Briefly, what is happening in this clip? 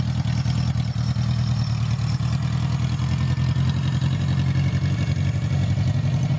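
K-series-swapped Honda Civic wagon's engine running steadily at low revs as the car creeps slowly away.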